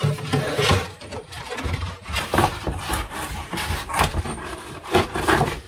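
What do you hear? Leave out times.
Scissors snipping at the cord handles of a stiff paper shopping bag, with the paper rustling and crinkling as it is held and cut, in an irregular run of short snips and rustles.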